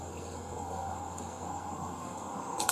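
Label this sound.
hula hoop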